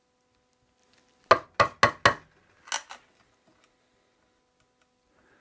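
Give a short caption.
Chisel struck in quick blows as it chops out an old glued-in tenon stub from a mortise in a wooden chair seat.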